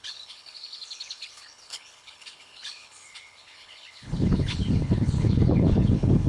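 Small birds chirping in quick high trills. About four seconds in, loud wind buffeting the microphone begins as a rough low rumble that covers the rest.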